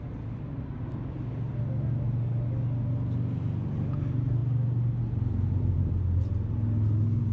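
A motor vehicle's engine running with a steady low hum. It grows louder over the first couple of seconds and then holds.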